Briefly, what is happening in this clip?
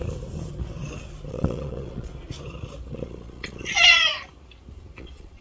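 Domestic tabby cat purring softly.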